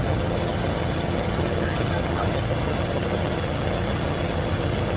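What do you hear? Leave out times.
Steady mechanical drone of a diesel truck idling while a homemade transfer pump, built from a small-block Chevrolet oil pump, pumps used engine oil mixed with fuel from a bucket through a filter into the truck.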